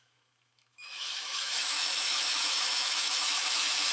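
Cordless drill starting about a second in and building over the next second to a steady running speed, its small 1/16-inch bit boring a pilot hole through a wooden rifle stock.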